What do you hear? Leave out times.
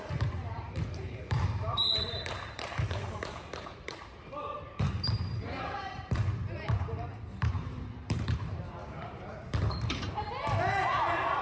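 Volleyball rally in a gym: the ball thumping off players' arms and hands, with scattered shouts and calls from the players, all echoing in the large hall.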